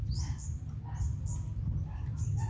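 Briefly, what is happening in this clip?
Small birds chirping: a quick run of high chirps that slide downward, a few sweeping lower.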